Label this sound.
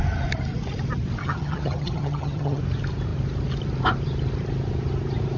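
duck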